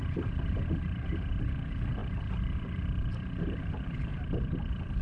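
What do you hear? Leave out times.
Wind rumbling on the microphone in a small open boat, with a faint steady high whine and a few soft knocks and splashes.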